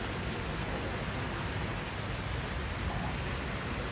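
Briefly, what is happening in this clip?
Steady rush of splashing water, even and unbroken.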